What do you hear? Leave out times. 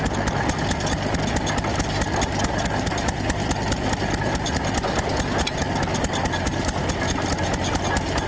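Antique hit-and-miss stationary engine running steadily with a quick, even beat while it drives a hay baler.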